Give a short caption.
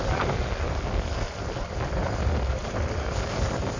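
Wind buffeting the microphone over the steady rumble of a sportfishing boat's engines and the churning wash at its stern.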